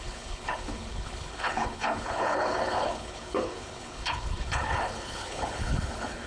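Metal hooks and hanging rods clinking and scraping inside a smoker as hanging chickens are shifted on their rods, about half a dozen sharp clinks, with a hiss around the middle and a low rumble underneath.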